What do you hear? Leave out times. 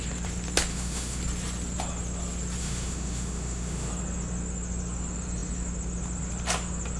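Cardboard trading-card hobby boxes being handled: a few scattered light taps and clicks as boxes are picked up, set down and a lid is opened. Under them runs a steady electrical hum with a faint high-pitched whine.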